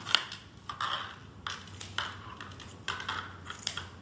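Kitchen shears snipping through a raw salmon fillet on a glass cutting board: a series of irregular sharp clicks and snips, the loudest about a third of a second in.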